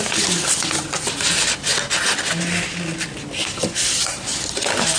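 A square of paper being folded by hand: rustling with irregular sharp crackles and taps as the folds are creased and pressed flat against a desk.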